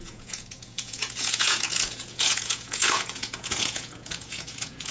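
Foil trading-card pack wrapper being torn open and crinkled by hand: a run of sharp, papery crackles that starts about a second in and is loudest in the middle.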